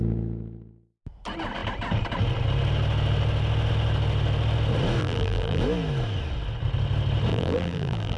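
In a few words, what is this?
motorcycle engine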